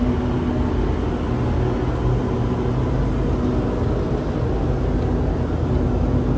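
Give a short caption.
A parked passenger train's diesel engines running steadily with a low hum, while suitcase wheels roll along the platform.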